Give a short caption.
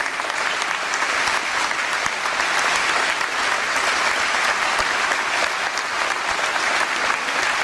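Audience applauding steadily, a dense even clatter of many hands clapping.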